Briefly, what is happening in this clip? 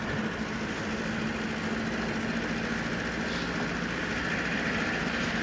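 Car engine and road noise heard from inside the cabin.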